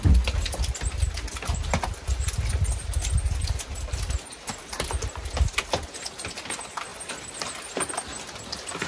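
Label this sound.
digging tool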